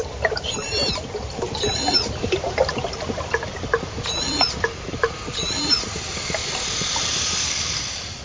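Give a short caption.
Manatee vocalizations recorded underwater: short, high-pitched chirps and squeaks with overtones, given singly and in quick runs.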